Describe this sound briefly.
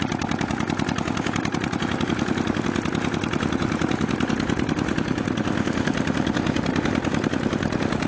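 Two-wheel walking tractor's single-cylinder diesel engine running steadily under load as it drags through wet paddy mud, a rapid, even chugging.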